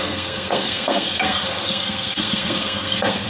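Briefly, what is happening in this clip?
Tomato, onion and ginger-garlic masala sizzling in a kadai while a spatula stirs and scrapes it during frying down (bhuna), with irregular clicks of the spatula against the pan.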